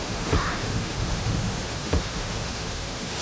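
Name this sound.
thunderstorm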